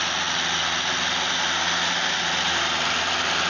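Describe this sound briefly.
Kubota M6040 tractor's diesel engine running steadily while it pulls a rotary tiller through the soil. It fades as the tractor moves away.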